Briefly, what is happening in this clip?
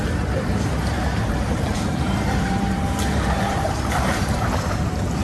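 Steady outdoor background rumble at a rooftop pool.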